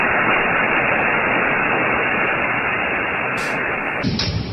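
Steady static-like hiss from the soundtrack of reactor startup footage. About four seconds in it changes abruptly to a fuller noise with more low rumble.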